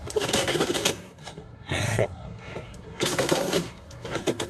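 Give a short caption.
Metal door mail-slot flap clacking and rattling, with paper rustling, as envelopes are pushed in and a cat shoves them back out through the slot. Irregular clicks throughout, with a few louder rattles.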